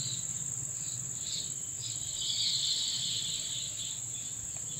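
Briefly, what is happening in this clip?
A cricket chirring faint and steady, high-pitched, with a few faint scattered clicks and rustles.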